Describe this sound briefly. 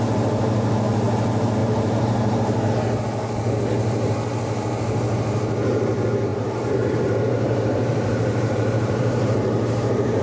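Single-engine light aircraft's piston engine and propeller droning steadily, heard from inside the cockpit.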